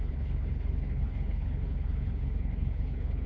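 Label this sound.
truck engine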